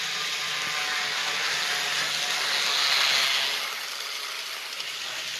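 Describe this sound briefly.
Model freight train rolling past on the layout track.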